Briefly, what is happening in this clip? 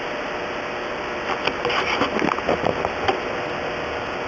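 Steady low room hiss broken by scattered light clicks and taps.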